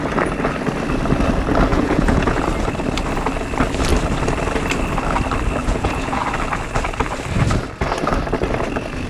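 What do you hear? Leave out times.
Riding noise from a Haibike SDURO FullNine electric mountain bike on a forest trail: wind buffeting the camera microphone with a steady low rumble, the rattle of tyres and frame over the ground, and a few sharp knocks from bumps.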